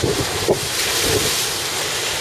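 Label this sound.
ocean waves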